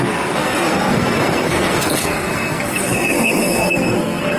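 Steady rushing jet aircraft noise on an airport apron, with a high steady whine coming in about halfway and a few sharp clicks just before it.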